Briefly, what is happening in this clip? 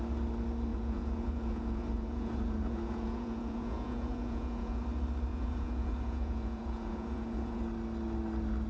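John Deere 6115M tractor's diesel engine running steadily while driving on the road, heard inside the cab as a steady hum over a deep rumble.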